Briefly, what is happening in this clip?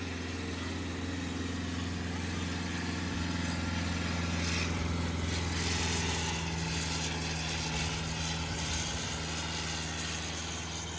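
A diesel tractor engine, newly fitted with a turbocharger, runs hard under load while pulling a field implement.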